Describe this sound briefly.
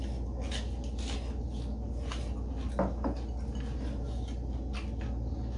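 Eating at a table: scattered soft clicks of chopsticks against food and dishes, with mouth noises of chewing, over a steady low hum.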